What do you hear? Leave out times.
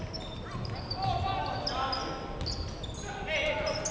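Live basketball game in a gymnasium: a basketball bouncing on the hardwood court amid players' and spectators' voices, echoing in the hall.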